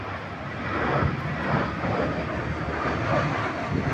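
Jet engines of an Airbus A320-family airliner passing on final approach with landing gear down: a steady rushing engine noise with a faint whine, growing a little louder after about a second.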